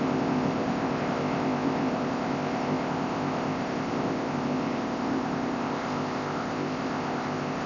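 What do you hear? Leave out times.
Boeing 777's twin jet engines running at high thrust for takeoff.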